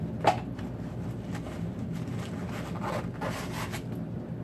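Tissue paper and shoe packaging rustling and rubbing as a boot is lifted out and unwrapped. There is one sharp tap about half a second in, and a cluster of rustles near the end.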